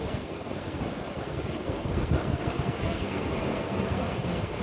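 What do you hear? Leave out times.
Street ambience with wind on the microphone.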